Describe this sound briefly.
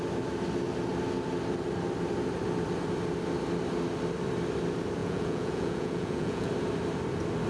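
Light propeller airplane's engine droning steadily inside the cabin, its pitch stepping down as power is reduced on the landing approach.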